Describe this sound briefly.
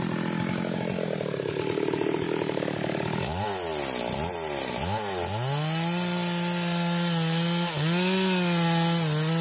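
Stihl chainsaw cutting through a felled log.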